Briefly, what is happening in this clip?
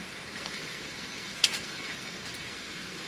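Short sharp metallic clinks and knocks from a stainless-steel wood-burning twig stove being handled and set on a fire-resistant sheet.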